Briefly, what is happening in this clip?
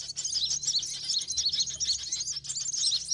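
Dense, continuous high-pitched twittering and chirping of sunbirds, played as a lure call (suara pikat) to draw wild sunbirds in.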